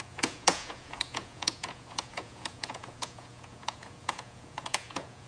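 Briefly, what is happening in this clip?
Scattered sharp clicks and taps of hand tools working metal parts.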